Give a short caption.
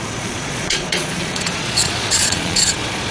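Scattered metallic clinks and taps of a wrench and bolts at a car's front disc-brake caliper while its 13 mm caliper mounting bolts are being taken out.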